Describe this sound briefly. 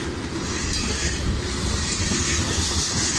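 Freight train of tank cars rolling past, its steel wheels running steadily on the rails with irregular clicks and clacks over the rail joints.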